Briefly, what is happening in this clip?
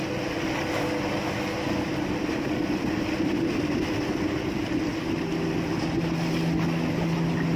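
Small engine aboard an outrigger fishing boat running steadily, a continuous hum.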